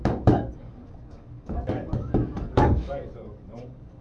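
Boxing gloves striking during close-range sparring: a quick flurry of thuds at the start and another about two to three seconds in, with voices mixed in.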